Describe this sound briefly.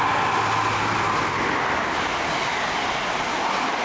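High Speed Train, led by a diesel Class 43 power car, passing at speed.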